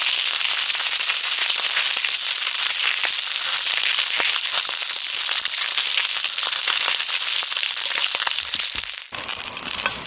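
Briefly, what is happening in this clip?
Wagyu steak sizzling in a hot black frying pan, the fat spitting with many small pops.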